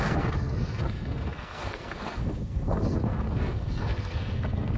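Wind buffeting the microphone of a skier's camera in a steady low rumble, with the hiss of skis sliding and turning through snow swelling and fading every second or two.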